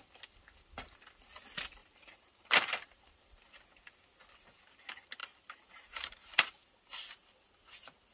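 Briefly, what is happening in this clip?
Insects trilling on one steady high note.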